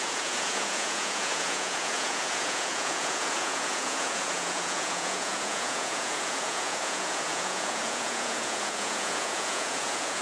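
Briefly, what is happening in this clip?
Waterfall on a creek: a steady, loud, unbroken rush of falling and churning white water.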